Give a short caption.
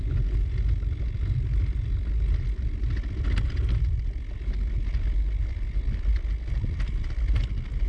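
Bicycle ride.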